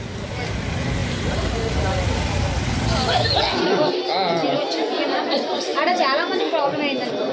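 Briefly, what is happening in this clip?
Several people talking over one another in an agitated babble of overlapping voices.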